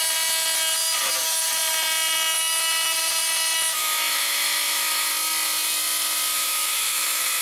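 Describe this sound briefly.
Oscillating multi-tool cutting a notch into a wooden cabinet side: a steady, high-pitched buzz with a rasp from the blade in the wood.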